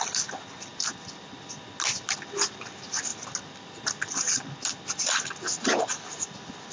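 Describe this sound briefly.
Hands rummaging in a translucent plastic tub of craft embellishments: irregular light clicks and rustles of plastic and its contents.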